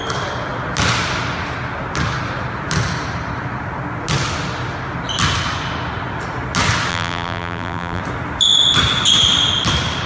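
Basketball bouncing on a hardwood gym floor: about nine separate, unevenly spaced thuds, each ringing briefly in the hall. Near the end come several short high squeaks, typical of sneakers on a hardwood court.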